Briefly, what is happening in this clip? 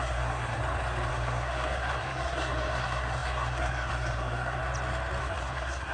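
Tractor's diesel engine running steadily under load as it pulls a plough through field soil, a steady drone that fades slightly.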